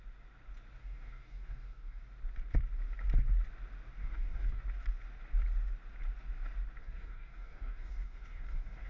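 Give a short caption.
Mountain bike descending a rough trail, heard from the rider's onboard camera: a constant rumble of wind and trail buffeting on the microphone, with tyre noise and frequent chain and frame rattles.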